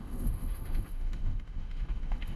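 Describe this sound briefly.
Wind buffeting the microphone while riding a bicycle: a steady low rumble.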